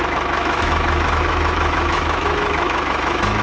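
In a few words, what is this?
tractor engine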